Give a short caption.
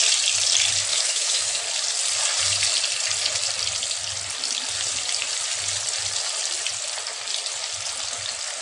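Boiled pieces of elephant foot yam deep-frying in hot oil in a kadhai.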